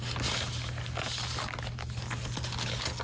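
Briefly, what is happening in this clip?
Paper rustling and crinkling as a manila envelope and the papers in it are handled. It comes as a scatter of short, irregular rustles and clicks.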